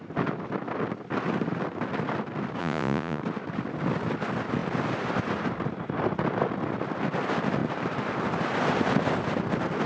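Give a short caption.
Boeing 777-300ER's GE90 jet engines during a landing, with strong gusty wind buffeting the microphone.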